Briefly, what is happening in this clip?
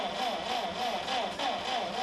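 Starter motor cranking the 1940 GAZ-M1's side-valve four-cylinder engine, the engine not catching after decades of standing, with fuel poured into the carburettor. The whine's pitch wavers up and down evenly.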